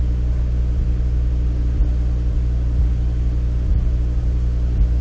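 Steady low electrical hum with a stack of even overtones, unchanging throughout, with a few faint low knocks.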